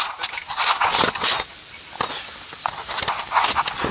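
Handling noise from a phone being moved against clothing: scattered rustling and light knocks, with a brief drop to near silence about two seconds in.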